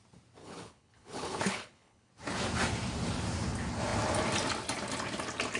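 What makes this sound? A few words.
draining oil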